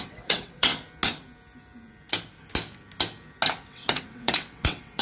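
A run of sharp slaps or taps, about two or three a second, with a short pause about a second in. Under them, the faint steady hum of an electric hair clipper.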